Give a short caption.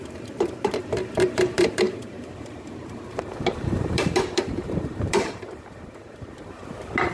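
Air fryer basket being loaded and handled.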